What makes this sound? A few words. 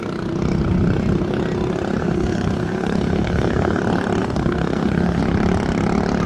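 boat engine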